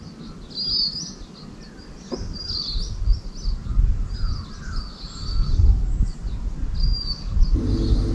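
Birds chirping and calling at a bushland river: short high chirps repeated every second or so, with a few falling whistles, over a low rumble. A short low pitched sound comes near the end.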